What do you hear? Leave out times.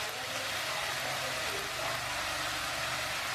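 Yakisoba noodles and sliced sausages sizzling in a nonstick frying pan while a spatula stirs and tosses them, scraping and tapping the pan.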